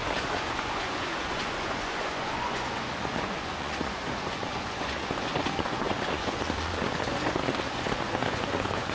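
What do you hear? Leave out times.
Steady heavy rain falling on the street and on an umbrella overhead.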